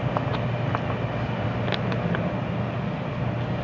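Steady low outdoor background rumble with a faint hum, and a few faint ticks about half a second, one second and two seconds in.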